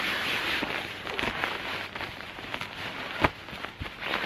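Nylon fabric rustling and crinkling as an inflated sleeping mat is pushed into a hammock's sleeve pocket, with scattered sharp clicks and a louder snap about three and a half seconds in.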